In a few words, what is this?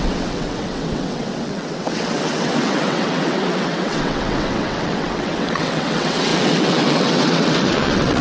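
surf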